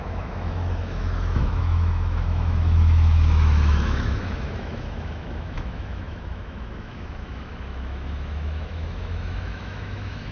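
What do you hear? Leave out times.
Street traffic with wind rumbling on the microphone.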